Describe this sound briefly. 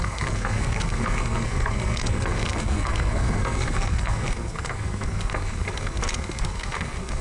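Vehicle driving along a dirt trail.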